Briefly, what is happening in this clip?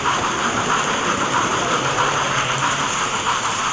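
OO gauge model train running along the track, heard from a camera riding on the train: a steady hissing rumble of wheels rolling on rail.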